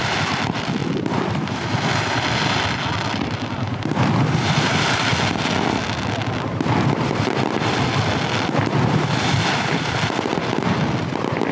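Fireworks going off: repeated sharp bangs over continuous crackling, with a dense flurry of rapid cracks near the end.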